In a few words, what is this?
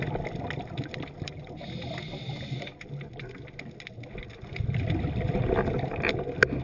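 scuba bubbles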